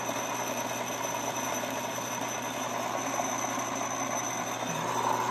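Timken lubricant test machine's electric motor running steadily with no load on the test block: an even machine hum, with no metal-on-metal grinding.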